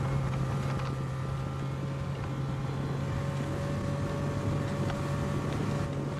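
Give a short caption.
Snowmobile engine running at a steady cruising speed, heard from aboard the moving sled, with a constant hum and whine at an almost unchanging pitch.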